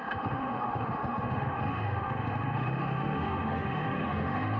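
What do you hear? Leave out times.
Motorcycle engine running close by, its pitch rising and falling as the throttle is worked.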